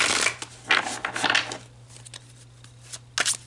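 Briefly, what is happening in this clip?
A tarot deck being shuffled by hand: a brief stretch of continuous riffling early on.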